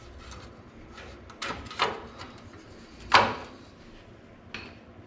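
Metal headlight trim bezel on a 1966 Chevelle knocking and clicking against the headlight surround as it is pushed and settled into place by hand: a few short knocks, the loudest about three and a half seconds in.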